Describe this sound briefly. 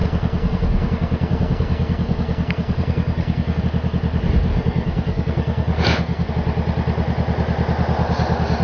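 Honda CBR500R's parallel-twin engine running steadily at low revs, heard from a camera mounted on the bike while it rolls slowly in traffic and waits at a light.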